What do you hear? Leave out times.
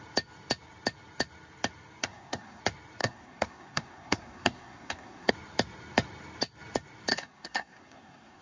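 Hand hammer striking a red-hot steel knife blade on a small steel anvil block.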